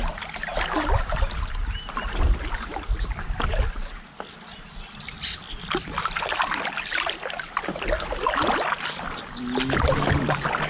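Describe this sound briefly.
Kayak paddle strokes: the blades dip, splash and drip water in an irregular patter as the kayak moves down a river.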